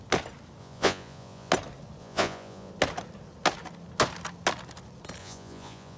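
A hand hammer striking a flat pry bar, driving it in behind the old chimney's metal flashing, about nine sharp blows at an even pace that stop about four and a half seconds in.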